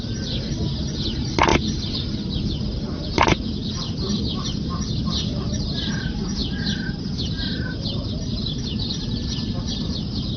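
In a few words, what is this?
brick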